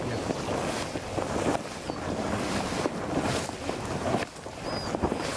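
Wind blowing across the microphone: a steady rushing noise broken by frequent short gusty thumps.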